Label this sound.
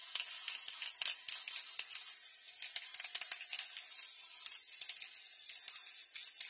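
spray can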